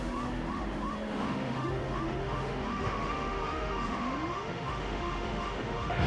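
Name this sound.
police siren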